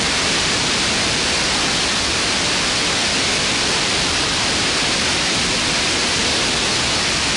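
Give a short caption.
Steady, loud rush of airflow over a camera on a light aircraft's wing in flight, an even hiss that does not change.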